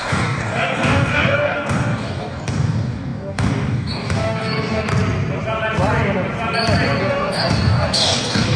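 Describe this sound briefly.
Basketball game in play in a sports hall: the ball bouncing on the court amid players calling out, echoing in the hall.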